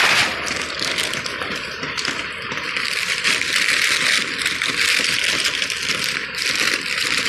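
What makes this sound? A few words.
rain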